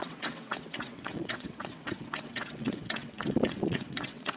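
Pony's hooves clip-clopping on a tarmac road as it pulls a carriage, sharp clicks about four a second. A low rumble swells about three and a half seconds in.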